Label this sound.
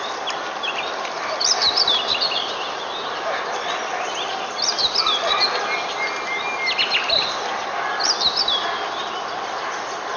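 bird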